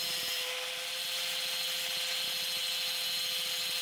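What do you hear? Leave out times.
Handheld 4-inch angle grinder grinding the cutting edge of a steel lawn mower blade: a steady high motor whine with a harsh grinding rasp as the disc works along the edge.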